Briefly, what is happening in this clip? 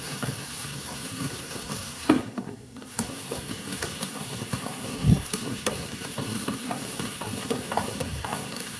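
Toy AEG Lavamat washing machine running a wash: the drum turns with water and a cloth sloshing inside, over a steady faint high whine and frequent small gear clicks and knocks. The whine drops out briefly a few times.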